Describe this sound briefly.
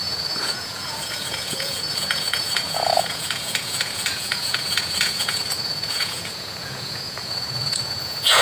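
Night insects, crickets, trilling steadily at a high pitch.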